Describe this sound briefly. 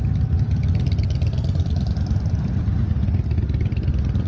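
Harley-Davidson V-twin motorcycles riding past at low speed one after another, their engines rumbling steadily.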